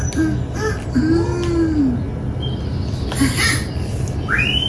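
A young child's short wordless vocal sounds: brief hums, one longer hum that rises and falls, then a high rising squeal near the end, over a low room hum.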